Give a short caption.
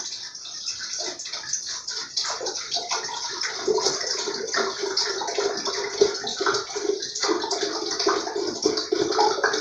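About a litre of water poured from a glass bottle into an open electric kettle: a continuous pour that grows steadily louder as the kettle fills.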